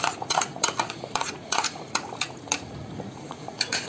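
A metal spoon clinking and scraping against a metal cooking pot and a cream packet as cream is scraped into a curry, in quick irregular taps, a few a second, thinning out near the end.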